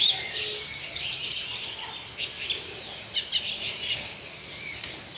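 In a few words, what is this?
birds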